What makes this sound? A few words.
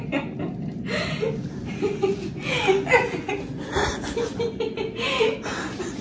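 laughter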